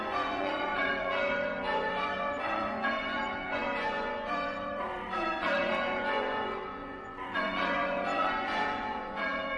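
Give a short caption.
Church bells ringing on and on, many strokes following close on one another so that their tones overlap into a dense ring.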